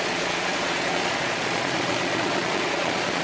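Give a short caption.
Band sawmill and the engine that drives it running with a continuous steady mechanical drone.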